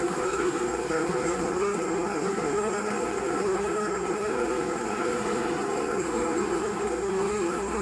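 ZMR250 quadcopter's four brushless motors and propellers whining steadily in flight, several tones drifting slightly in pitch with throttle, one dipping briefly about halfway through.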